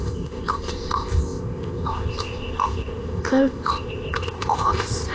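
Crinkling and crackling of a small plastic candy wrapper, a Skittles pack, handled and torn open by hand in small scattered bursts.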